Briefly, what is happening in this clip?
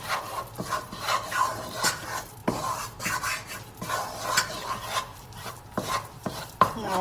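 Wooden spoon stirring and scraping a thick roux-and-milk paste around a nonstick saucepan, in many short scrapes, over a steady hum.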